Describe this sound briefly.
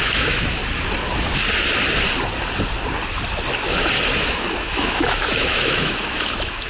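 Small Baltic Sea waves lapping and washing up on a sandy shore in irregular surges, with wind rumbling on the microphone.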